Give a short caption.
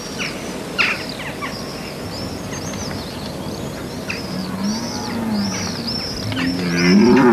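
Red deer stags roaring in the autumn rut: a few long, low calls.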